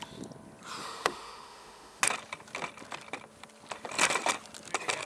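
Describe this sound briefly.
Kayak paddle clattering and knocking against the hard plastic deck of a kayak as it is handled and laid across it, in several quick clusters of sharp knocks.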